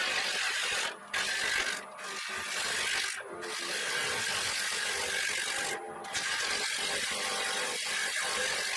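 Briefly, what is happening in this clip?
Turning tool cutting a spinning end-grain wood blank on a lathe.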